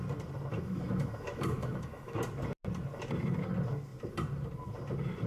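Sewer inspection camera's push cable being fed down a drain line, with irregular clicks and knocks over a low steady hum. The sound drops out for an instant about halfway.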